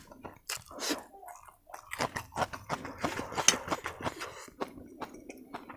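A person eating spicy noodles close to the microphone: slurping the strands in and chewing with wet, smacking mouth sounds, a steady run of short clicks and smacks that thickens for a moment in the middle.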